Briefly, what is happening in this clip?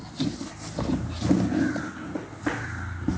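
Light handling sounds as plastic dolls are moved about on the floor beside cardboard boxes: scattered soft knocks and rustles.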